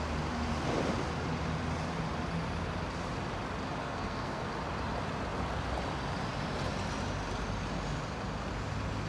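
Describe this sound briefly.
A heavy vehicle running in street traffic, with a low steady hum.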